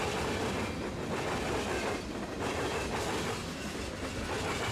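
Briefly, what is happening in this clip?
Freight train cars rolling past, their steel wheels clattering over the rail joints.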